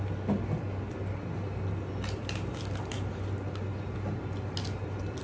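Mouth noises of two people eating rice, daal and pork fry with their hands: chewing, lip smacks and wet squishes of rice worked between the fingers, with a scatter of short sharp smacks in the second half, over a steady low hum.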